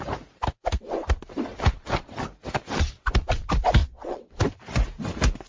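Irregular thumps and rubbing, several a second, as a hand pats and pushes at a cat and rubs its fur.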